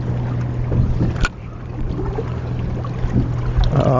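Steady low hum of a boat motor, with one sharp click about one and a half seconds in.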